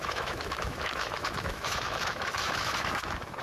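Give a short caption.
Strong wind blowing across the phone's microphone.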